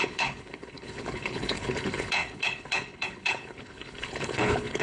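A spoon stirring in a pot, scraping and knocking against its side in quick strokes with a short ring after each, over the sizzle of an onion and tomato base frying in oil as the spices are stirred in.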